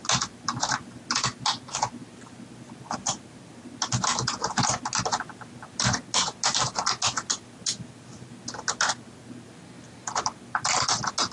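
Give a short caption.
Typing on a computer keyboard in quick bursts of keystrokes with short pauses between them.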